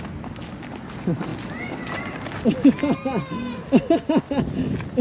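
Running footsteps on a dirt and gravel path, with a string of short, breathy voice sounds from the runners in the second half.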